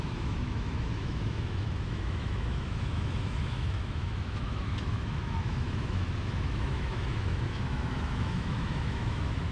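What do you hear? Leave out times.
Street ambience: road traffic running steadily with a constant low rumble, and faint voices of people in the background.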